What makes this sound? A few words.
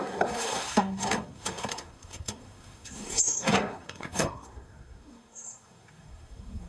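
metal pan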